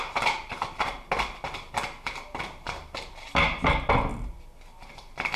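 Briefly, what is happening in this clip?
A deck of tarot cards being shuffled by hand: a run of soft card slaps and clicks.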